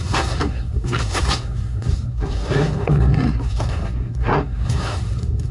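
Pages of a softcover paper workbook being turned and smoothed flat by hand: soft paper rustles and swishes, with a few louder ones past the middle.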